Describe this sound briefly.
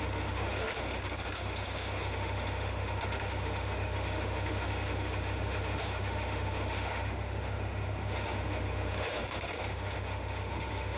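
Vertical hydraulic log splitter working through a log, its drive engine running steadily underneath.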